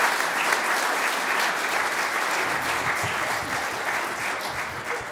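Audience applauding, the clapping slowly thinning and dying away near the end.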